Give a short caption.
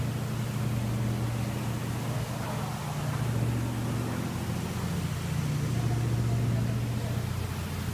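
Automatic rug washing machine running: electric gear motors humming under a steady hiss of water spraying from the rinse nozzles onto the rug.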